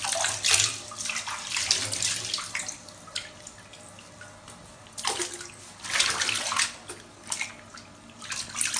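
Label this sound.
water splashing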